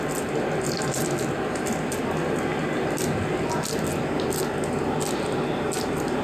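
Hands squeezing and rolling sticky, syrup-soaked boondi into laddu balls: faint squishing with scattered light clicks over a steady low hiss.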